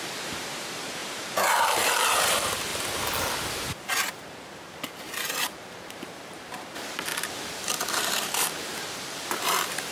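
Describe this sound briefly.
Steel mason's trowel scraping and tapping wet mortar on concrete blocks.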